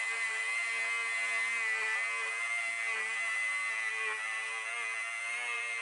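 HILTI SF 6H-A22 cordless hammer drill boring into a concrete block: a steady high-pitched buzz that starts abruptly a moment in and holds without a break.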